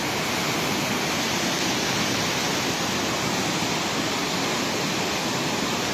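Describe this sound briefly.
The swollen Bregalnica river rushing in flood, a steady, even roar of fast turbulent water running high after heavy rains.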